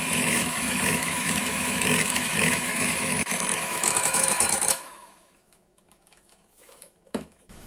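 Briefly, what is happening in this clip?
Electric hand mixer running, its beaters whisking eggs into a butter-and-sugar batter in a glass bowl.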